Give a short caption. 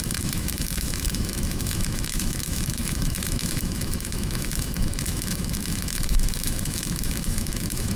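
Outdoor bonfire crackling.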